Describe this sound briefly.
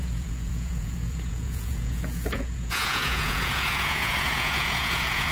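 Pressure washer with a jetter attachment shooting a high-pressure jet of water up into the gutters.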